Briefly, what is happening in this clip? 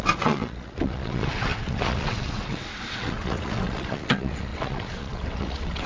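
Wind buffeting the microphone over open-water slapping, with a few sharp splashes as a small hooked mahi mahi thrashes at the surface beside the boat.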